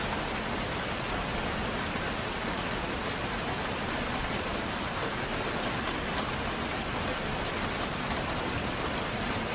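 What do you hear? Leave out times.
Gentle, steady rain falling: an even hiss with a faint patter of individual drops.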